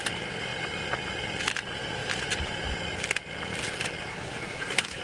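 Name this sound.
scissors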